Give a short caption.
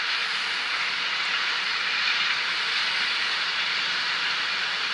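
Freight train of container wagons rolling past behind an electric locomotive.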